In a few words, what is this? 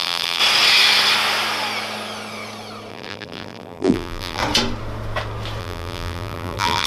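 band saw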